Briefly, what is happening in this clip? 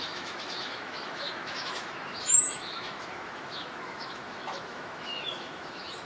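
Small songbirds chirping and twittering in the background.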